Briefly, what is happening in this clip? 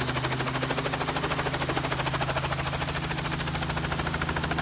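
Light helicopter's engine and rotor running close by, starting abruptly with a loud steady drone.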